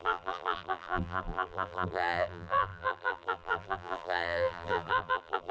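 A child laughing in rapid high-pitched 'ha-ha' bursts, about five a second, broken by a few longer falling squeals.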